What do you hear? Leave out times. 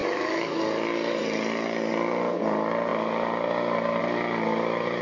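Suzuki 4x4's engine revving hard under load as the vehicle pulls through deep mud.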